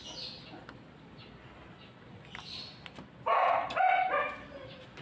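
A dog barks twice in quick succession, about three and a half seconds in.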